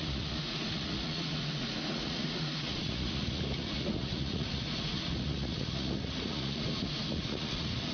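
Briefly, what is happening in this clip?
Steady wind buffeting the microphone, with a low steady hum underneath.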